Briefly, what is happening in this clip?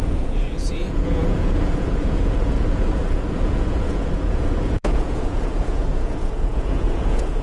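Steady low rumble of a car's engine and tyres at road speed, heard from inside the cabin.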